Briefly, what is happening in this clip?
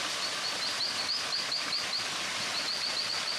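Shallow forest stream running over rocks, a steady rushing hiss.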